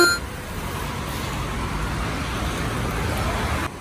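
Road traffic on a multi-lane road: a steady rumble of cars driving past.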